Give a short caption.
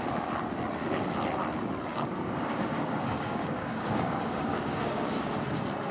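Helicopter flying overhead.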